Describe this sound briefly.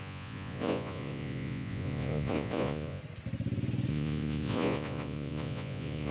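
Aerial fireworks going off overhead.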